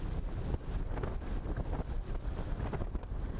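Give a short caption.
Strong wind buffeting the microphone on the deck of a sailboat under way, a dense low rumble with brief gusty surges, over the rush of waves along the hull.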